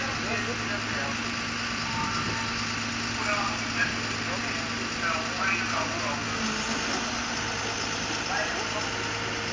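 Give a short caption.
A large fire-service truck's diesel engine running steadily, with voices in the background.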